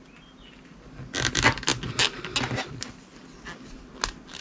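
Knitting needles clicking and scraping against each other as stitches are worked: a quick run of soft clicks and scratches from about a second in, then a few single ticks.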